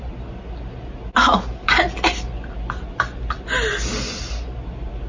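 A woman coughing a few short times about one and a half seconds in, followed by a couple of faint clicks and a short breathy hiss.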